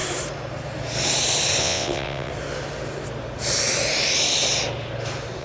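A man breathing hard and forcefully while straining through leg-curl reps. There are two long, noisy breaths, one about half a second in and one near four seconds, over a steady low hum.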